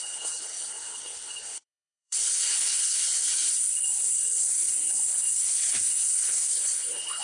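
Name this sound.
ambience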